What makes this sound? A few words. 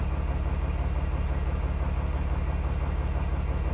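engine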